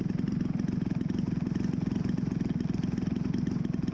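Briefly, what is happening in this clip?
Engine of a 116-inch Skywing NG radio-controlled aerobatic airplane running steadily at idle.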